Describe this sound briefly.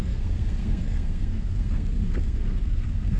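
Range Rover Sport (L494) driving along a wet dirt track, heard from inside the cabin: a steady low rumble of tyres and engine, with a few light ticks now and then.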